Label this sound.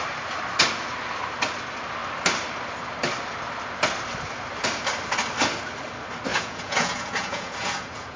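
hand tool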